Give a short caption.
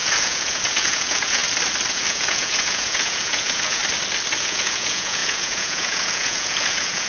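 Hailstones pelting down on ground, plants and house in a dense, steady hiss of countless small ticks.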